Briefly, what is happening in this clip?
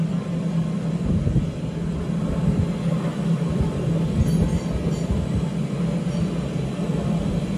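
Hydraulic high-speed paint disperser running, its electric motor driving the mixing shaft in a drum of paint.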